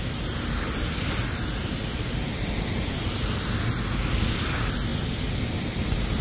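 Iwata W-300 spray gun with a 1.3 mm nozzle hissing steadily as compressed air atomises varnish while a coat is sprayed on, the hiss wavering slightly.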